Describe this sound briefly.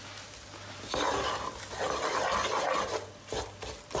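Wooden spoon stirring and scraping thick tomato and pepper paste frying in oil on low heat in a coated pot.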